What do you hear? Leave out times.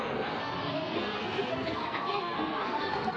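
Several voices talking over one another: chatter in a large room.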